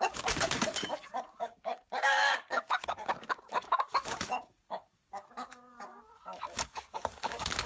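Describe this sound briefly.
Several chickens clucking and squawking, with a few loud bursts of rapid clicks and knocks among the calls.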